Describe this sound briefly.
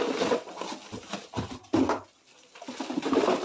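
Plastic wrapping rustling as a wrapped plastic potty seat is lifted out of a cardboard box and handled.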